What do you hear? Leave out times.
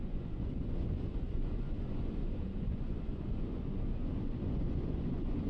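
Wind buffeting the camera microphone in paraglider flight.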